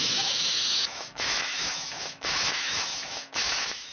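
CNC plasma cutter torch hissing as it cuts sheet steel: a steady hiss for about a second, then several short bursts that start and stop abruptly.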